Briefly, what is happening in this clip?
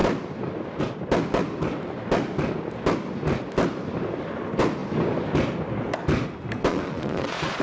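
Gemstone 'Here We Go' multi-shot firework cake firing.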